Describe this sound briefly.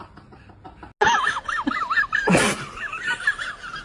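People laughing.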